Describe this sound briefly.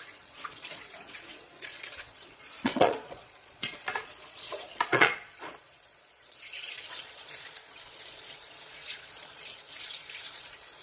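Tap water running onto shredded young papaya in a stainless steel bowl.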